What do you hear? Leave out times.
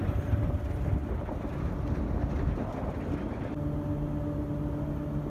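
John Deere W70 combine harvester running under load while cutting wheat: a loud, steady drone of engine and threshing machinery.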